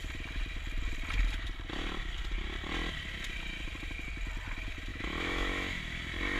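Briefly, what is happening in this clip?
Small off-road vehicle engine running under load.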